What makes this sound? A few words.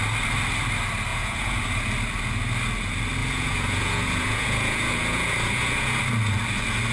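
vehicle engine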